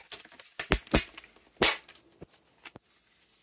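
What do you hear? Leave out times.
Plastic film label being torn and peeled off a PET soda bottle.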